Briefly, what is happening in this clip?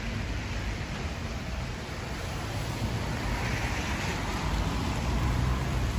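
A car passing on a wet road in the rain.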